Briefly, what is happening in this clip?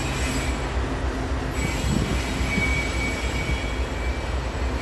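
Freight train of autorack cars rolling past with a steady low rumble.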